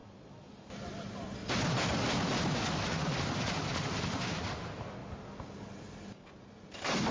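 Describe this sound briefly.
Towed twin-barrel anti-aircraft guns firing in rapid automatic bursts.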